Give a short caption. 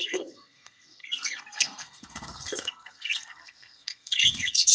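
A flock of budgerigars chirping and chattering in scattered bursts.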